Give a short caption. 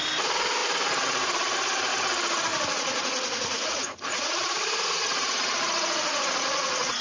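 Electric drill with a hole saw cutting a circular hole in MDF board.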